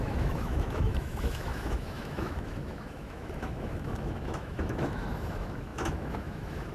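Wind buffeting the microphone and water rushing along the hull of a Puck-class sailing boat under way, with a couple of sharp knocks from the boat.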